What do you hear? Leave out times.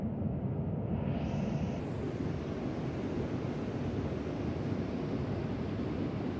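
Steady outdoor rushing noise with no distinct events.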